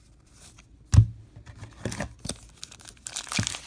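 A single thump about a second in, then scattered clicks of handling, turning into crinkling and tearing as a baseball card pack's wrapper is torn open near the end.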